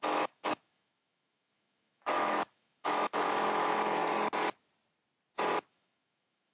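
Cockpit intercom's voice-activated squelch cutting in and out in seven short, abrupt bursts, each letting through loud engine drone and airflow noise from the light aircraft's cabin, with nothing heard in between.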